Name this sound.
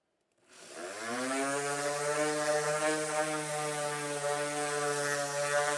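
orbital sander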